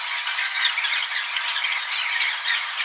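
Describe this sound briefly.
Clatter of dishes and utensils over a steady hiss of background noise, thin-sounding with no low end.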